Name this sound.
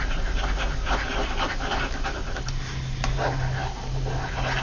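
breathing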